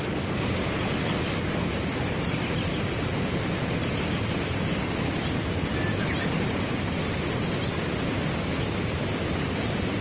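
Waterfall and whitewater rapids rushing: a loud, steady wash of falling and flowing water.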